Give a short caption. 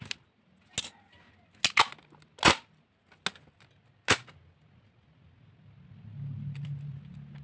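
Clear packing tape and scissors handled at close range over paper: a series of sharp snaps and clicks, with a few longer rasping stretches as tape is pulled off the roll, and a low rubbing stretch from fingers pressing tape onto the paper.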